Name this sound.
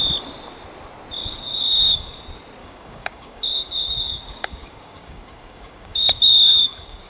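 signal tone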